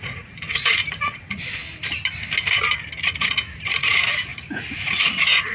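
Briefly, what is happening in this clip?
Birds chirping and calling in quick, irregular high-pitched bursts.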